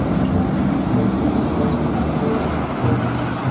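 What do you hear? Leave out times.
Road traffic with heavy trucks and motorcycles running past.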